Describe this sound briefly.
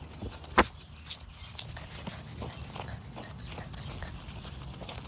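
Wind rumbling on the microphone, with scattered knocks from handling, as a golden retriever puppy runs across grass.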